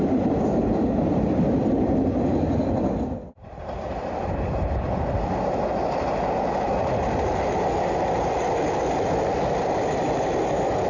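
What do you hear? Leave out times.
An R46 New York subway train pulls out, its traction motors whining upward in pitch as it gathers speed over rising wheel-and-rail noise. After a sudden cut, an R68-series subway train runs by with steady loud wheel and rail noise.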